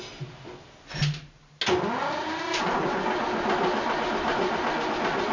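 1966 Diamond T semi truck's engine running, then dropping away just after the start. After a brief lull with one short cough it catches again abruptly about one and a half seconds in, its pitch swinging up and down for a moment, then settles into a steady run.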